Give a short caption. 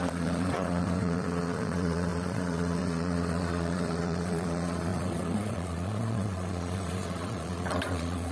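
A tracked excavator's diesel engine running steadily under hydraulic load while it loads sand into a dump truck, its pitch shifting a little. Several sharp metal knocks from the bucket are heard.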